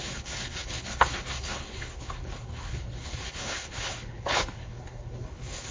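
A cloth rubbing and wiping over the plastic hull of a Hobie Adventure 16 kayak, drying the surface after cleaning, in a series of faint scuffing strokes over a steady low rumble.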